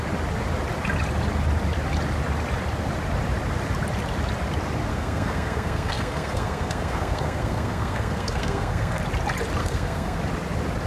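Steady rush of water from a small river waterfall, with a few light ticks scattered through it.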